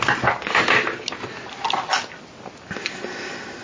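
Small metal airsoft gearbox parts and screws being handled on a workbench: a scatter of sharp metallic clicks and ticks, most of them in the first second, then a few spaced out.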